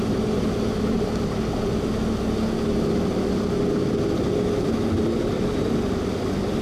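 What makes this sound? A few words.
motor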